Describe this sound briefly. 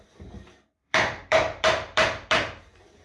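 Hammer striking a wooden block held against a reclaimed scaffold-board shelf, knocking the tight-fitting shelf onto its hidden floating-shelf bracket rods.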